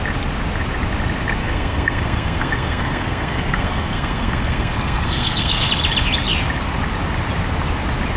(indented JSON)
{
  "title": "Lithuania, lake Luknas",
  "date": "2017-07-03 15:20:00",
  "description": "multitrack recording from the footbridge: soundscape mixed with hydrophone",
  "latitude": "55.57",
  "longitude": "25.53",
  "altitude": "91",
  "timezone": "Europe/Vilnius"
}